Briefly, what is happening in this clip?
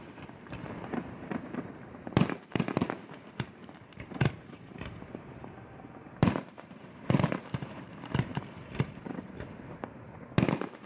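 Aerial fireworks launching and bursting in a rapid, irregular series of sharp bangs, some coming in quick clusters, with steady crackling between them.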